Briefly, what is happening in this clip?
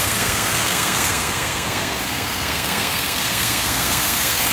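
Road traffic on a rain-soaked road: cars and trucks driving past, their tyres hissing through the water in a steady wash that swells with each passing vehicle.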